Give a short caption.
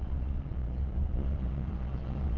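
Steady road and engine rumble from a moving vehicle.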